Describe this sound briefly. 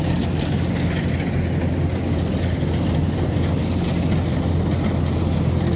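Engine of a tracked rice combine harvester running steadily.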